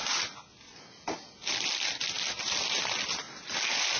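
Clear plastic packaging crinkling and rustling as it is handled, in uneven bursts, loudest from about one and a half seconds in until near the end.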